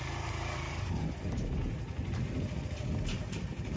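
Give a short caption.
Motorcycle engine running steadily while ridden along a rough, rutted dirt track, heard from the rider's seat.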